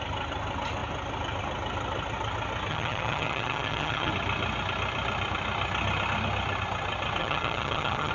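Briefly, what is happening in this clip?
Russian tractor's diesel engine running steadily under heavy load as it pulls a fully loaded sugar cane trolley, with a fast even engine beat.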